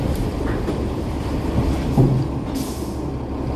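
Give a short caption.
Diesel bus engine.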